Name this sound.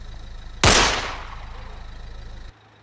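gunshot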